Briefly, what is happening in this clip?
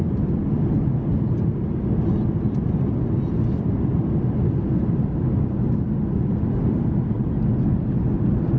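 Airbus A380 economy cabin noise in cruise flight: a steady, even low rumble of airflow and engines.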